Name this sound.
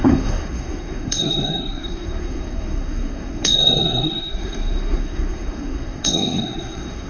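coin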